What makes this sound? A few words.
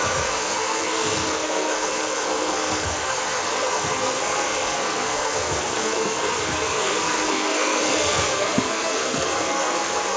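hair dryer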